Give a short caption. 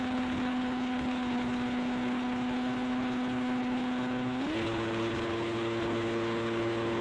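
Electric motor and pusher propeller of a Stryker F27C RC flying wing, heard close up from a camera strapped to the airframe: a loud, steady whine over rushing wind.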